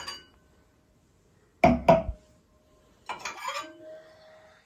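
Stemmed glass wine glasses being set down and knocking against each other: a few sharp clinks, two close together about two seconds in and another about three and a half seconds in, the last one leaving a short glassy ring.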